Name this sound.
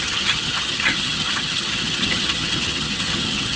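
rain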